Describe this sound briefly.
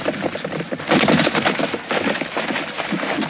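Horses galloping over dry, stony ground.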